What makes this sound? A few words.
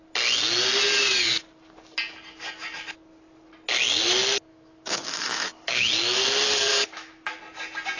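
angle grinder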